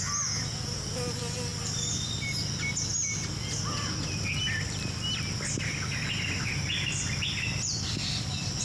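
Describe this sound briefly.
Birds chirping and giving rapid trills over a steady, high-pitched insect drone.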